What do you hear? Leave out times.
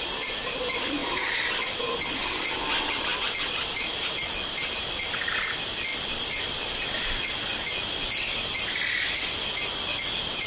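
Insects chirping: several steady high trills.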